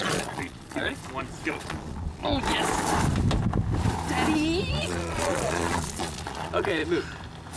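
Men's voices straining, grunting and calling out as they push a car by hand onto a trailer, with a few knocks.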